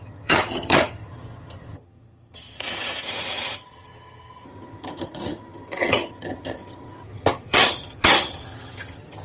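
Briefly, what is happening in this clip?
Metal shop work sounds in turn: a short crackling burst of MIG welding, sharp clanks and knocks of steel parts, and stretches of steady cutting noise as a coolant-fed band saw cuts steel flat bar.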